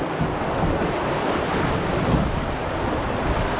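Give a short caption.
Whitewater rapids rushing loudly around a canoe as it runs through them, with wind buffeting the microphone.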